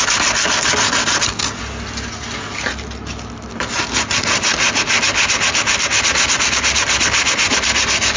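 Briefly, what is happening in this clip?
Sandpaper rubbed by hand in fast back-and-forth strokes over a cello's varnished wooden rib, levelling a raised glue repair.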